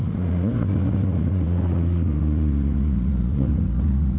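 Sport motorcycle engine running under way; its pitch drops in the middle as the rider eases off, then holds steady.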